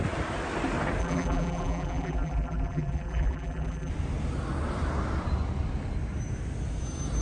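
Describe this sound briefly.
Steady road traffic noise: a low rumble of car engines and tyres.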